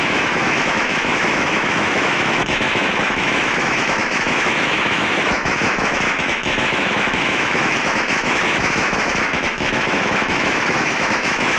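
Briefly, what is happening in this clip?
A string of firecrackers going off in a dense, continuous crackle that keeps up throughout.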